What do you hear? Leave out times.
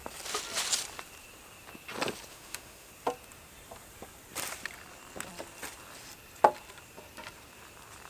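Timber poles knocking and scraping as they are handled and laid against a lean-to shelter frame: scattered single knocks with short rustles underfoot in leaf litter, over a faint steady insect drone.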